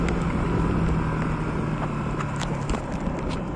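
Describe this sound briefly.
Motorcycle engine running while riding, with wind and road noise.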